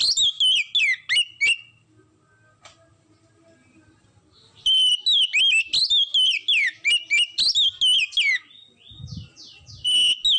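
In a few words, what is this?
magpie-robin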